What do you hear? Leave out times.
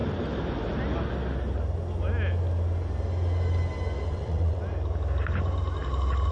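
Wind rumbling steadily on a body-worn camera's microphone at altitude, with scattered small clicks and taps.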